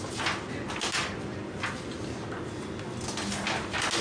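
Handling noises: short rustles and a few sharp clicks, the loudest about a second in and near the end.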